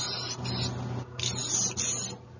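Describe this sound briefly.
Aerosol spray-paint can hissing in many short, quick bursts as paint goes onto a metal tool chest.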